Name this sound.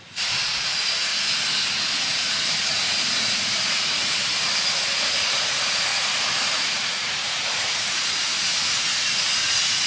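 hiss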